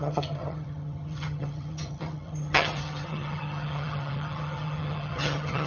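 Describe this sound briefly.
Oven door and metal muffin tray handled in a kitchen.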